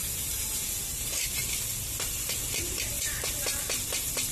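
Chicken inasal sizzling on a grill with a steady hiss. A single sharp click comes about one and a half seconds in, and from about two seconds in there is a fast, regular run of light ticks, about four a second.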